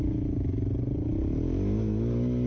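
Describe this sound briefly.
Quad bike engines: a steady low idle throughout.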